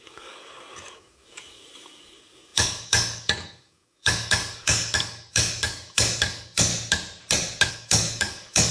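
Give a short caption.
Hammer tapping a screwdriver held as a punch against a pin in a rusty cast-iron hand plane clamped in a bench vise.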